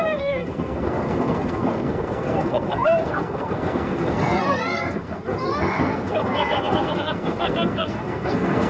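Riders yelling and shrieking without words on Gadget's Go Coaster, a small children's roller coaster, over the steady noise of the moving coaster car.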